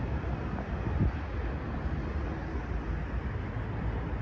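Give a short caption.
Steady low rumble of an ICE high-speed train running away along the tracks, mixed with wind on the microphone.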